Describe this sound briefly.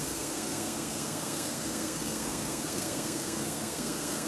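Paint spray gun hissing in long continuous passes as the first coat of red paint goes on.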